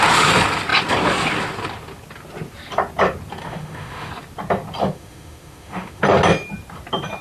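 A power tool runs on the A/C compressor clutch puller for about two and a half seconds and stops. It is followed by scattered metal clicks and clinks of tools being handled, with one louder clank near the end.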